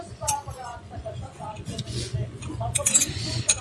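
A spoon clinking against its container while fenugreek seeds soaked in water are stirred. There is a sharp clink about half a second in and a quick run of clinks near the end.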